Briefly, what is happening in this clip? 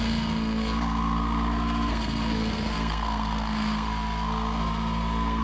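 Motorcycle engine under load, recorded on board over strong wind rumble on the microphone. The engine note rises and falls through the corners.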